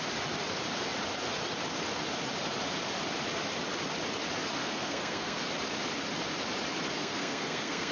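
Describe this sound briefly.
Steady, loud rush of flowing water from a stream.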